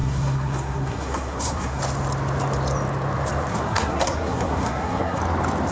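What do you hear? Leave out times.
Domestic hens clucking and pecking at grain in a bowl riding on a toy remote-control car, their beaks tapping in scattered clicks.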